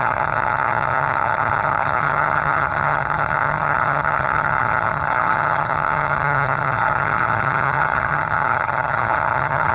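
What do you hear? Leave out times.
Off-road vehicle's engine running under way across dirt and sand, its pitch rising and falling a few times as the throttle changes, over a steady rush of wind and road noise.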